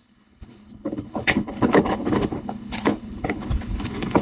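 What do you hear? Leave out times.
Scattered metal clicks and knocks of a wrench and hand work on a corroded sink basket strainer.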